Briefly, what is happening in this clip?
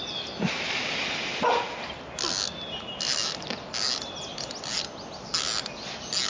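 Birds calling by the water: short high chirps throughout.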